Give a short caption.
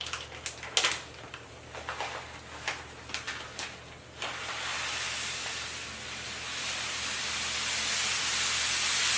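Uncooked rice poured from a plastic bag into a glass storage jar.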